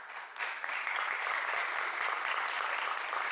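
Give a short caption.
Theatre audience applauding.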